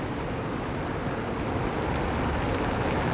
Berlin: Vermessungspunkt Friedel- / Pflügerstraße - Klangvermessung Kreuzkölln ::: 07.07.2012 ::: 01:18
7 July 2012, 01:18